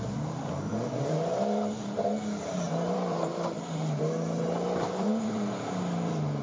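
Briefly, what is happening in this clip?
Modified 4x4 off-road competition vehicle's engine revving hard.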